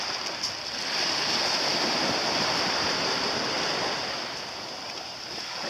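Water washing and lapping around small sailing dinghies, with wind on the microphone and a steady high hiss over it.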